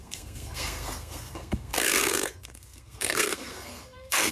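Clear packing tape being pulled off its roll in several short screeching rips and pressed onto a cardboard carton to seal it. The longest rip comes about two seconds in.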